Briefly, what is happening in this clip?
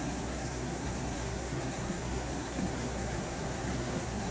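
Diesel-electric locomotive of KAI's CC 206 class idling at a standstill: a steady, even engine drone that does not rise or fall.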